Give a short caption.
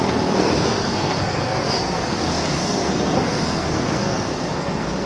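Motorbike riding through road traffic: a steady mix of engine, rushing wind and road noise, with a constant high hiss.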